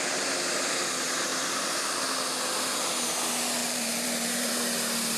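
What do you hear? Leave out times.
John Deere 8520 light pro stock pulling tractor's turbocharged diesel engine running flat out under full load as it drags a weight-transfer sled, a loud steady engine note.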